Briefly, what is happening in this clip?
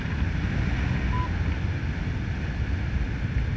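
Steady wind rushing over the microphone of a paraglider in flight.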